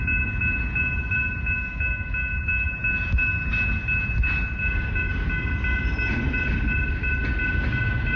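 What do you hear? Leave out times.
Freight train passing at close range, its double-stack well cars and autoracks rolling by with a steady low rumble.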